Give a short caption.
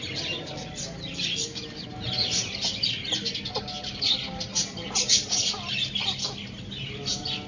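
Chickens calling: domestic roosters clucking low while young chicks in a wire coop peep in quick, high chirps.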